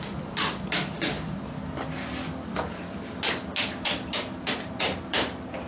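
Footsteps of shoes on a tiled floor: a few steps about half a second in, then a brisk run of about three steps a second through the second half, over a low steady hum.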